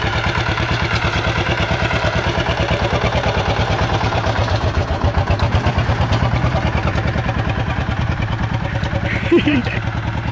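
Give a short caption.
Patpat farm motor cart's single-cylinder diesel engine running with a rapid, even chugging as the cart is driven about.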